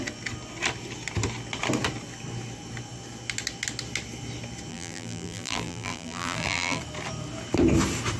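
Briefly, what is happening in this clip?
Irregular small clicks and taps of hands handling a plastic clamp meter and a refrigerator defrost timer, some in quick runs.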